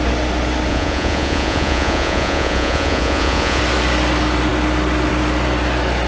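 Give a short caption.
Bobcat S185 skid steer's diesel engine idling steadily, a constant low drone.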